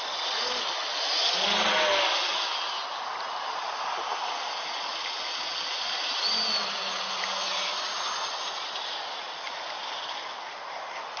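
Gaui 330X-S quadcopter flying, its electric motors and propellers giving a thin high-pitched whine that wavers in pitch as the throttle changes, over a steady hiss; a brief louder rush of noise comes about one and a half seconds in.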